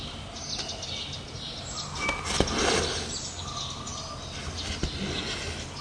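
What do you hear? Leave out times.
Cross-stitching by hand: needle and thread drawn through fabric in soft swishes, with a few sharp light clicks, over a steady low hum.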